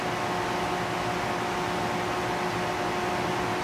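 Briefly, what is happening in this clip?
Viet three-head 53-inch wide belt sander running with its sanding heads and feed conveyor switched on: a loud, steady machine whir with a constant hum.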